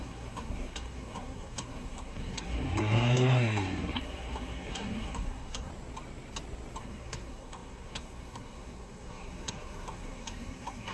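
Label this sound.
ticking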